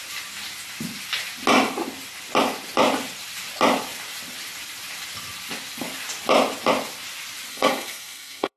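Kitchen knife slicing mushrooms on a plastic cutting board: about seven sharp, irregular knocks of the blade hitting the board. Underneath, a faint steady sizzle of oil frying in a pan; the sound drops out for a moment near the end.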